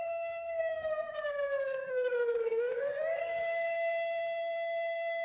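Emergency alert system siren tone: a steady pitched wail that, about half a second in, slides slowly down in pitch, then sweeps quickly back up about halfway through and holds steady again.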